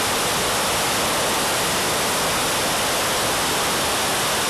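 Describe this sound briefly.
Model jet turbine in flight, picked up by a camera mounted right behind the engine: the turbine and the rushing air merge into one loud, steady hiss with no distinct engine tone or change in pitch.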